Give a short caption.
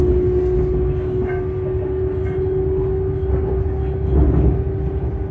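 Electric multiple-unit train heard from inside the carriage by the doors, its traction motors whining in several tones that rise steadily in pitch as it accelerates away from a station, over a steady rumble of wheels on rail.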